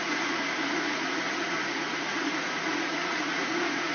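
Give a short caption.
Countertop jug blender running steadily, blending banana, raspberries and milk into a smoothie.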